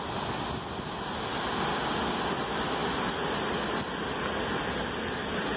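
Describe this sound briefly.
River water pouring over a stepped concrete weir and churning through rocky rapids: a steady rushing, with wind buffeting the microphone.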